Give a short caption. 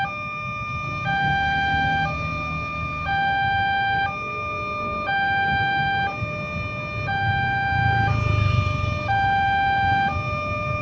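Indonesian-made railway level-crossing alarm sounding its warning as the barriers close.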